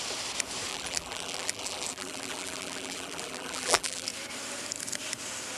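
Steady outdoor hiss with a few faint clicks, and one sharp crack about three and a half seconds in: a golf iron striking the ball.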